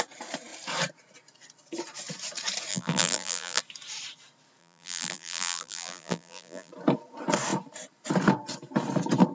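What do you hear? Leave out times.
Cardboard shipping case being handled and lifted off a stack of shrink-wrapped boxes: irregular scraping and rubbing of cardboard.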